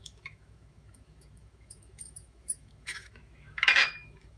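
Scattered faint clicks, then a clatter about three seconds in and a louder clink with a brief ring about four seconds in: a steel spoon knocking against a small glass bowl.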